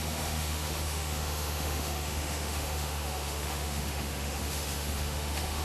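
Off-road vehicle's engine running with a steady low hum, heard from inside the vehicle, over an even rushing noise as it drives through shallow floodwater.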